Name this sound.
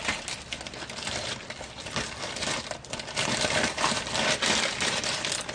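packing wrap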